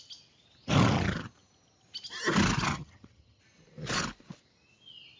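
A horse snorting three times, each a short breathy burst of noise, about one to two seconds apart.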